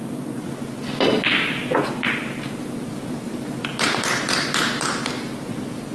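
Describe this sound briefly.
Snooker balls clicking.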